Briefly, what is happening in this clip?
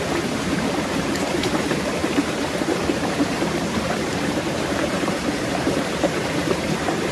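Running water from a forest stream: a steady, even rush with no break.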